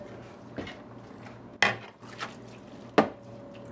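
Dishes being washed by hand in a kitchen sink: a few sharp clinks and knocks of dishes against each other and the sink, the loudest about two seconds in and a little after three seconds.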